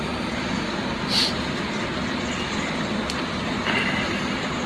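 Steady outdoor background rumble with no clear single source. A faint high chirp comes about a second in.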